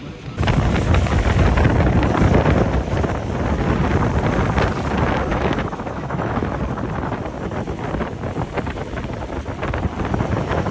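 Strong wind buffeting the phone's microphone: a loud, low rush that wavers in gusts, starting suddenly about half a second in.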